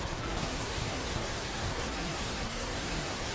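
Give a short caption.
Steady pink noise: an even, unchanging hiss spread across all pitches.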